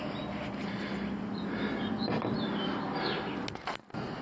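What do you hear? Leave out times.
A few sharp clicks and knocks from hands working on catch-can fittings and hoses in a truck's engine bay, over a steady low hum, with faint bird chirps.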